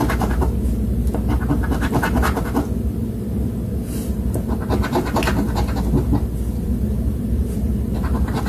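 A coin scratching the coating off a paper scratch-off lottery ticket, in four bursts of quick back-and-forth strokes with short pauses between.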